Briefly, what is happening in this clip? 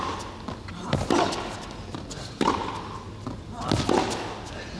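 Tennis rallies on an indoor carpet court.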